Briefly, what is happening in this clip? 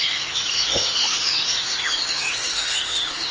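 Many small songbirds chirping and twittering at once: a dense, high-pitched chorus of short overlapping calls.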